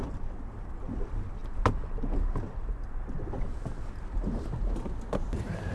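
Wind rumbling on the microphone and water lapping around a small fishing boat, with a couple of sharp knocks, about two seconds in and again near the end.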